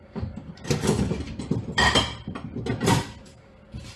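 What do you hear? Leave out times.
Kitchen crockery and cupboard handling as a small plate is fetched.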